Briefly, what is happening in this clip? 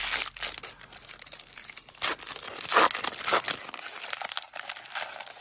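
A trading-card pack wrapper being torn open and crinkled.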